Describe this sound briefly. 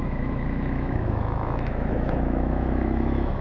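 Motorcycle engine running under way as the bike rides along, its note stepping up and down in pitch a few times, with rushing air noise over it.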